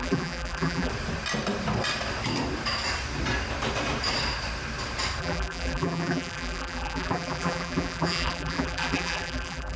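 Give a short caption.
Stainless steel pans knocking and scraping against a steel sink while being scrubbed in soapy water, over a steady mechanical hum of kitchen machinery.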